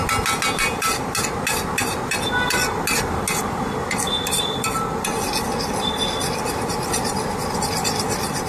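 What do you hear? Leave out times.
A flat metal spatula taps and scrapes against a large steel pan as an egg-and-cheese mixture is chopped and stirred.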